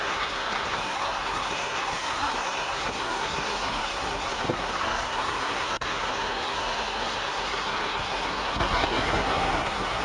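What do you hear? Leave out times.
Steady road and wind noise of a car driving at speed, heard from inside the moving car.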